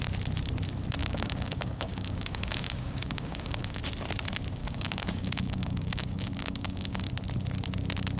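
Wood campfire crackling, with many sharp pops and snaps at irregular intervals over a low steady background.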